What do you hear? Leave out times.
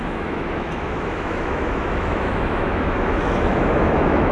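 Boeing 777-300ER's GE90 turbofan engines on landing: a jet whine with engine tones sinking a little in pitch through the flare and touchdown.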